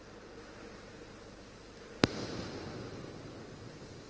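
A single sharp bang about two seconds in, followed by roughly a second of echoing decay, over a faint steady hiss.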